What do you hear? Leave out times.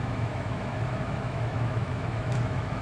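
Steady low mechanical hum of room ventilation.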